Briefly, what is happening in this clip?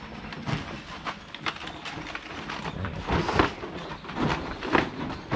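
Large fresh banana leaves rustling and crinkling as they are spread and pressed by hand over an umu earth oven to cover it, in many irregular short crackles.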